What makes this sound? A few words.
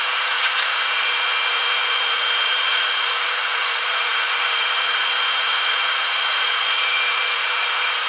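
room noise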